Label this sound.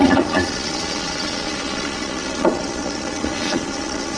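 frying pan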